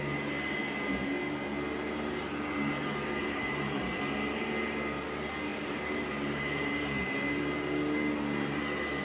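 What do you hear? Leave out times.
Sanitaire SC899 direct-air commercial upright vacuum running over carpet with its brush roll turning.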